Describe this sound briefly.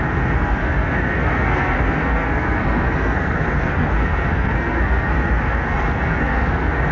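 Steady running noise of a Hokkaido Shinkansen bullet train at speed, heard inside the passenger cabin: an even, heavy low rumble of wheels and air. The train is in a tunnel.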